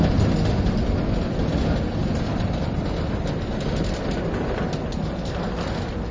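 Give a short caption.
Electric gearmotor driving a homemade sliding gate along its steel rack.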